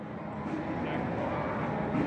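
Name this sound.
batting cage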